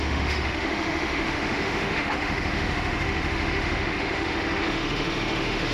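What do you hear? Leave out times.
Homemade engine-driven circular sawmill running, its belt-driven blade sawing through logs.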